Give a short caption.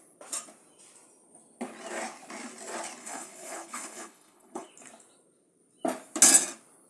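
Kitchen clatter.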